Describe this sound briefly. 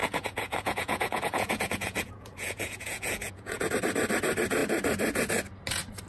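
Hand-held hacksaw blade sawing through a block of thermocol (expanded polystyrene foam), in rapid back-and-forth strokes.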